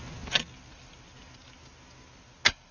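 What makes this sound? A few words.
laptop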